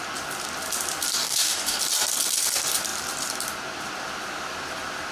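Baseball cards and foil card-pack wrappers being handled, a burst of crinkling and rustling about half a second in that lasts around two seconds, over a faint steady room hum.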